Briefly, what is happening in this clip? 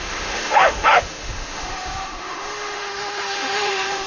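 DJI Mavic Air quadcopter's propellers whirring steadily as it lifts off and climbs.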